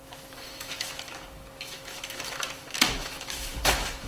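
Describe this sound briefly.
Irregular knocks and heavier thumps over a steady low electrical hum.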